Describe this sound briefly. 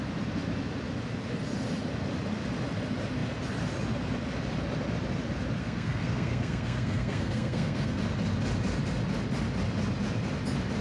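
Double-stack intermodal container cars of a BNSF freight train rolling past.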